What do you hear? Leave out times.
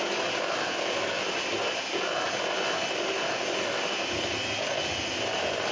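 Electric hand mixer running steadily in a bowl, whisking a shake mix.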